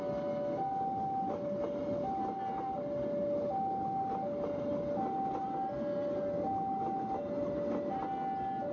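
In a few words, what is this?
level crossing alarm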